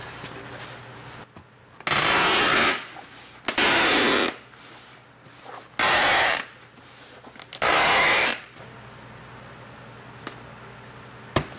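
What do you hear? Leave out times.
Plastic bags and foil bubble wrap rustling with small clicks over a steady low hum.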